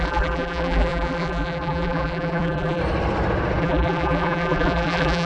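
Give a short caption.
Herzog tie-laying train's long string of flatcars rolling past on the rails.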